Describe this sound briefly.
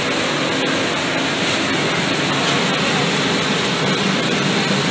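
Steady rushing noise, even and unbroken, with no meows or other distinct sounds.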